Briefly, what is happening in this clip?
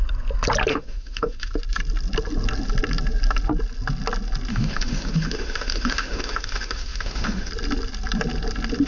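Underwater sound picked up through a camera's waterproof housing.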